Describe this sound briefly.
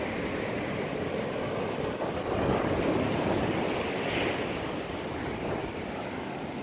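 Ocean surf washing onto a beach, a steady rush that swells louder a couple of times as waves break, with wind buffeting the microphone.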